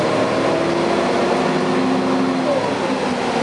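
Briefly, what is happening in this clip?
Cummins ISL9 diesel engine and Allison B400R automatic transmission of a Gillig Advantage transit bus, heard from inside the cabin while under way: a steady drone with a whine whose pitch falls and climbs again several times as the bus changes speed and gear. A few faint sharp clicks.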